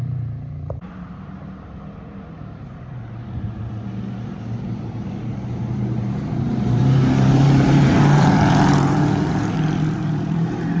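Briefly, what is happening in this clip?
Honda Civic EF hatchback with 1320 Performance unequal-length headers driving past several times.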